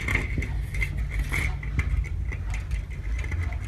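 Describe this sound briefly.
A Sphynx cat's paw tapping and pawing at window glass: scattered light taps over a low steady hum.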